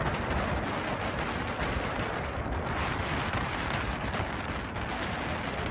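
Wind buffeting the microphone of a camera on a moving motorcycle: a steady, dense rush with a low rumble from the bike and road underneath.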